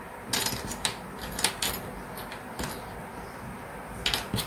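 Small metal hardware (copper ring terminals, nuts and screws) clinking lightly as it is handled and set down, in a few scattered clusters of clicks.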